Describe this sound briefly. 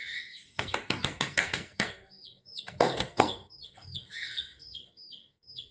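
Domestic chicken chicks peeping steadily.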